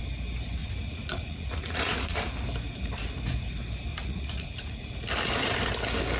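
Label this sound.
plastic bag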